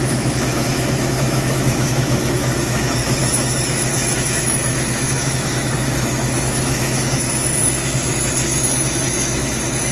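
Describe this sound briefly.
Rice combine harvester running steadily as it cuts and threshes rice, its engine and threshing gear giving a continuous low drone. A thin, high, steady whine runs over it throughout.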